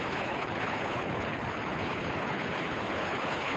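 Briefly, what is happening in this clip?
Wind rushing over the microphone of a camera held in a moving vehicle at highway speed, a loud steady rush mixed with road noise.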